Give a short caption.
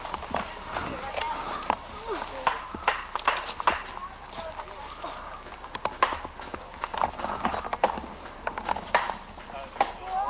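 Rotten log being worked apart by hand: irregular knocks and crunches of punky wood, with children's voices chattering in the background.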